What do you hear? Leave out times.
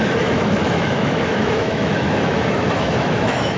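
Freight train of covered hopper cars rolling past close by: a steady rumble of steel wheels on rail with a clickety-clack over the rail joints.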